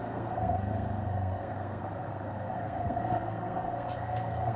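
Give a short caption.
Yamaha Serow 250's air-cooled single-cylinder engine running steadily at low revs as the bike moves along a rough forest track, its low note shifting slightly a couple of times, with scattered sharp clicks.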